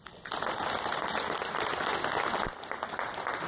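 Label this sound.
applause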